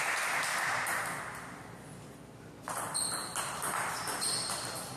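Table tennis ball being served and rallied: a quick series of sharp, ringing clicks as the ball strikes the rubber paddles and the table, starting about three seconds in. Before it, a haze of hall noise fades away over the first couple of seconds.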